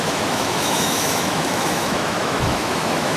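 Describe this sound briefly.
Creek water rushing steadily over rapids and a small waterfall.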